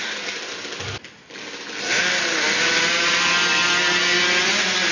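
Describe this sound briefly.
Racing hot saw (a heavily modified high-powered chainsaw) running at full throttle as it cuts through a log, its engine note wavering under load.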